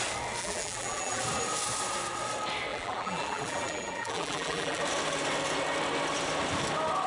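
Crinkling of a thin plastic bag and a plastic glove as a fried croquette toast is picked up and bagged, then, after a sudden change about four seconds in, the steady background noise of a busy covered market.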